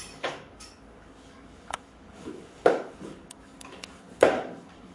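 Scattered clicks and knocks of small hard objects being handled, with two louder knocks about three and four and a half seconds in.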